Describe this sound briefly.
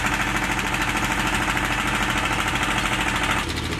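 An engine running steadily, a low hum with an even, unchanging pitch. Its level and tone shift abruptly a few times.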